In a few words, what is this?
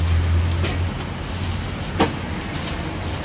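motor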